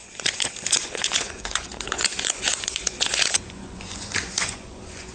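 Plastic chocolate-bar wrapper crinkling as it is torn open and handled close to the microphone, a dense run of crackles that dies away about three seconds in. After that only a few faint crackles.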